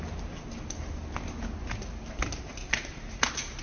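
Footsteps on a concrete floor, a sharp step about every half second, over a low steady hum.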